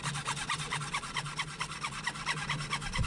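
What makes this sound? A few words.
hand saw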